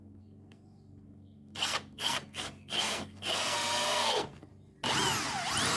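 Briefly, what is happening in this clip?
Bosch UniversalImpact 18V cordless drill with a brushless motor driving wood screws into a pine board. It starts with a few short trigger blips.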